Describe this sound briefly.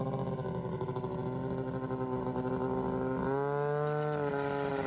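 A few quiet knocks and rustles of clothing.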